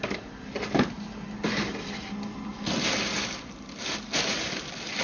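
Packaging rustling and crinkling as hands rummage through a cardboard shipping box, in several short noisy bursts.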